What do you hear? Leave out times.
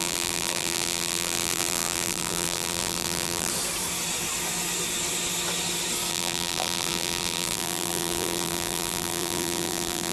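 Electric hand planer running and cutting along the edge of a thick solid-wood slab, its pitch sagging and recovering with each pass.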